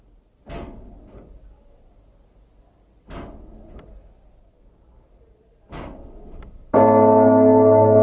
Vieux-Lille, Lille, France - Lille bell
The Lille cathedral big bell. I ring it manually, making contacts in the electrical table, as the system is completely defective. Two monthes after, the second bell lost its clapper. Quite a dangerous place to record... This recording was made during the writing of a book about the Lille cathedral.